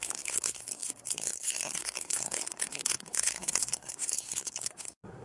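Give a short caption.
Crinkling and rustling of a plastic candy wrapper being unwrapped close to the microphone.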